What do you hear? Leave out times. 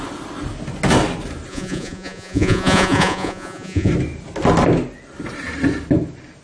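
Plywood parts of a beer-bottle tote being handled and fitted together by hand: an irregular series of wooden knocks, clatters and scrapes as the pieces slot into each other and the tote is set on the table.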